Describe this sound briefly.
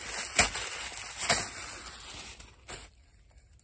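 Packaging from a sensory advent calendar rustling and crinkling as the day's compartment is torn open.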